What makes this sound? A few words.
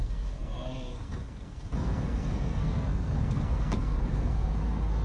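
road traffic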